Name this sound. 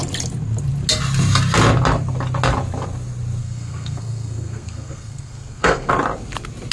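sink water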